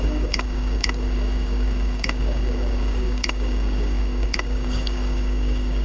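Computer mouse button clicking six times, single sharp clicks at uneven intervals, over a steady low electrical hum.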